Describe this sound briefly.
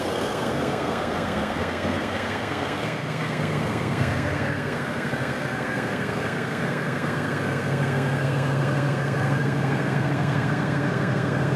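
Large Caterpillar diesel generator set running steadily.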